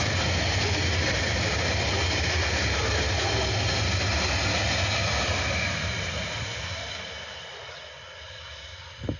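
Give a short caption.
Container wagons of a TasRail freight train rolling past, a steady rumble and clatter of steel wheels on the rails.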